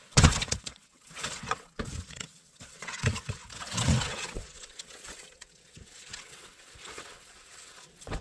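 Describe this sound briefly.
Stones knocking and scraping against one another, with footsteps on loose rock and gravel: an irregular run of sharp knocks and clicks.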